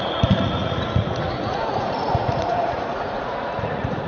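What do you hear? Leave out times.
Indoor volleyball being played: sharp slaps of hands hitting the ball and the ball bouncing on the court, sneakers squeaking on the sports floor again and again, and players' voices calling out over a constant babble.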